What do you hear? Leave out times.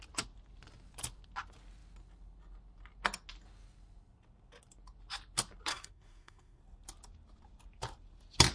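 Sharp metallic clicks and taps from a pocket knife being handled.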